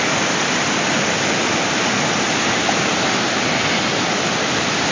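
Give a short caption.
Muddy flash-flood water rushing fast over sandy ground in breaking standing waves: a steady, unbroken rush.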